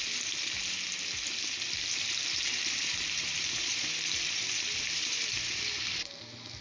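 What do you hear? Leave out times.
Chopped onions sizzling loudly in hot oil in a kadai, stirred now and then.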